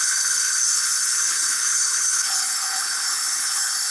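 Steady hiss with a thin, high, steady whine; a fainter lower tone comes in about halfway through.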